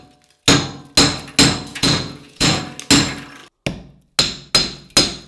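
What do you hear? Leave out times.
A hatchet chopping blocks of ice in a stainless steel stockpot.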